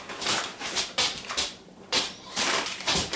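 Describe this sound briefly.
A plastic dog-treat bag crinkling and crackling in rapid, irregular runs as a dog noses and pulls into it.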